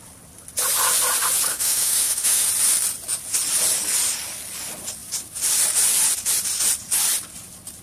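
A water jet from a hose spraying against the steel body and chute of a cement mixer truck during washing: a loud hiss and splatter that starts about half a second in, surges on and off, and stops shortly before the end.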